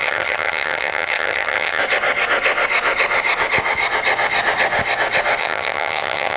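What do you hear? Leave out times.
An MTH HO-scale PRR 2-8-2 Light Mikado steam locomotive running with its Proto-Sound 3.0 sound: a fast, even steam chuffing from the model's speaker, mixed with its wheels running on the rails.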